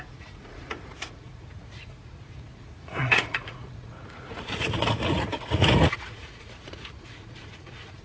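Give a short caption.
Hand tools working steel hydraulic hose fittings.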